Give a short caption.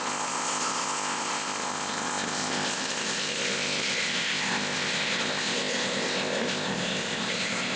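Several go-kart engines racing on a dirt oval, a continuous buzzing drone that swells and fades in pitch as the pack passes and moves away, several times over.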